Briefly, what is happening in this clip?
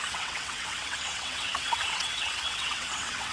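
Steady running-water ambience, like a stream.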